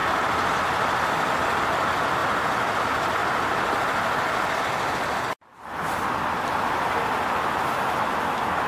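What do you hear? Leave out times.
Steady outdoor city ambience, mostly a constant hum of road traffic.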